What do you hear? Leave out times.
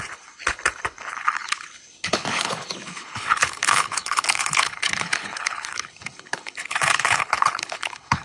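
Seeds rattling out of dried luffa gourds as they are shaken and tapped over a woven bamboo tray.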